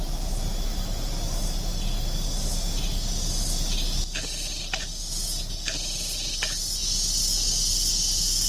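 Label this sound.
insects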